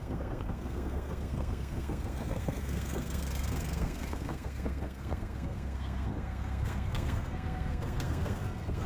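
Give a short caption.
An auto rickshaw's engine running as it drives through traffic, heard from inside its open-sided passenger cabin along with road and wind noise. The low engine drone swells and eases several times.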